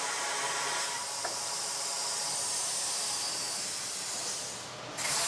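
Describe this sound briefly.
Plasma torch cutting through steel tube: a loud, steady hiss that breaks off briefly a few times as the cut goes on.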